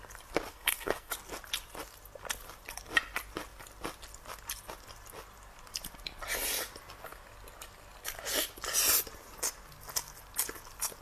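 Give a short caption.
Close-miked eating: a person biting and chewing a mouthful of rice mixed with braised meat, with a plastic spoon scraping and stirring in a steel pot. Short clicks and mouth sounds run throughout, with a few louder scraping bursts.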